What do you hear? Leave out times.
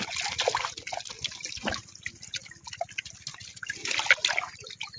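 Shallow pond water splashing, sloshing and dripping as a fishing net is worked through it by hand.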